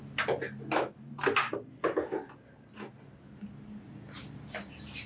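A series of short clicks, knocks and rustles, irregularly spaced, over a low steady hum.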